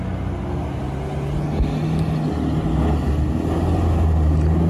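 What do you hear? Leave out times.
GAZ-69 off-roader's engine running as it wades through a flooded track.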